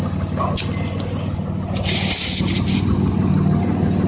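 Vehicle engine idling, a steady low hum, with a brief hiss about two seconds in.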